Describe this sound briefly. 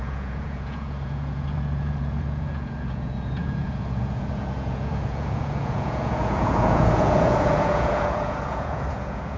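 Grimme Tectron self-propelled potato harvester working along the rows.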